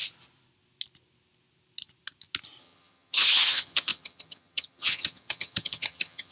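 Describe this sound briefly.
Typing on a computer keyboard: irregular runs of key clicks as a search phrase is entered.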